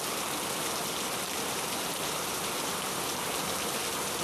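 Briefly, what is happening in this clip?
Steady rain: an even hiss of falling rain with no breaks or changes.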